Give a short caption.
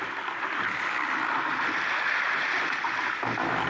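Water rushing and splashing along the hull of an RS Aero sailing dinghy moving fast in a strong breeze: a steady hiss with occasional sharp knocks.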